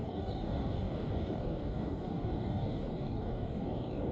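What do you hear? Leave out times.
Heavy ocean surf breaking and washing over a rock ledge, with wind buffeting the microphone.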